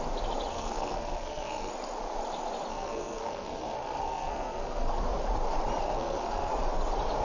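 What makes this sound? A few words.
bird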